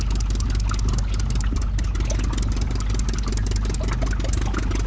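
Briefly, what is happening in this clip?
A motor running steadily, with a low hum and rapid clicking.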